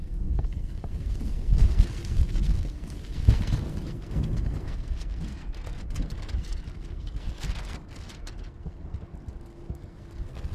Saint-Nazaire, France - Son barreaux des grilles du Petit Maroc
Son des barreaux des grilles du petit Maroc frappé par une tige métallique tenue par une personne qui court, à proximité du sous-marin, suivi du son des rubans de chantier claquant au vent.